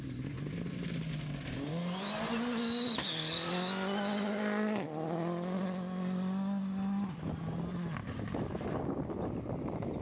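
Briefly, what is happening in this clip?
A World Rally Car's engine is driven hard on a gravel stage: it revs up through the gears with quick repeated upshifts.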